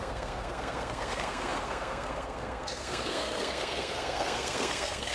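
Sea waves washing onto the shore, with wind rumbling on the microphone; the surf turns louder and hissier about halfway through.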